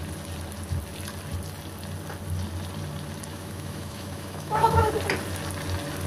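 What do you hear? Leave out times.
Stuffed qatayef deep-frying in hot oil in a pan, a faint steady sizzle.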